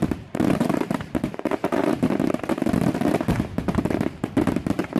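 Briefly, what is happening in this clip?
Daytime aerial fireworks bursting overhead in sharp bangs.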